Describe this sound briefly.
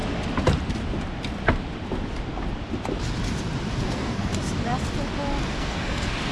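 Wind buffeting the camera microphone in a steady, rumbling rush.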